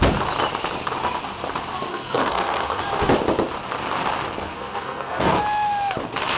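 A dry Christmas tree burning fiercely, with a dense, steady crackling of burning needles and branches. Several louder sharp pops or bangs go off through it, the loudest about three quarters of the way in.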